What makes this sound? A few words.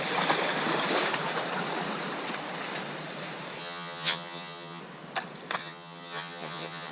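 waves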